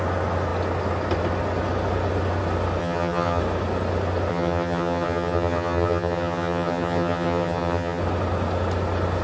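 Boat's engine idling: a steady low hum under an even wash of noise.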